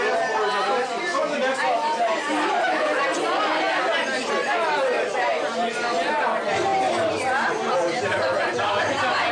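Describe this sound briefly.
Crowd chatter: many people talking over one another at once, at a steady, fairly loud level.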